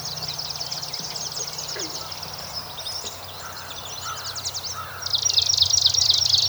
Soundscapes > Nature
Birds in Maple Grove
Tascam DR-60 RodeNTG3
birdsong, nature, field-recording